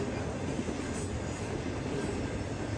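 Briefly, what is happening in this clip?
Intermodal freight train's cars rolling past, a loud, steady noise of steel wheels on rail.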